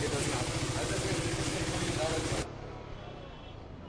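KTM Duke 390's single-cylinder engine idling with a steady, even pulse, running with the newly fitted Race Dynamics Powertronic ECU. About two and a half seconds in the sound cuts abruptly to a quieter engine and road noise while riding.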